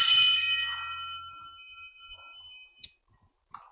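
Altar bells rung at the priest's communion: a few quick strikes close together, then a bright, high ringing that fades out over about a second and a half.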